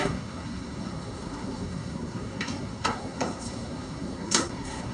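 Scattered sharp clicks and knocks from hands, tools and shoes on the casing and frame of an LG Multi V air-conditioner outdoor unit, about seven in all, the loudest two close together near the end, over a steady low background noise.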